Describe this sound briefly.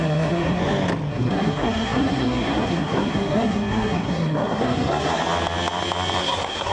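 Onboard sound of a kart cross racer's Honda CB500 motorcycle engine at racing speed, revving up and falling back again and again through gear changes and throttle lifts.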